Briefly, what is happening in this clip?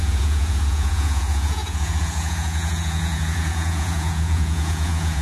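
Mitsubishi Fuso FN 527 dump truck's diesel engine pulling uphill as it passes close by: a deep, steady engine drone.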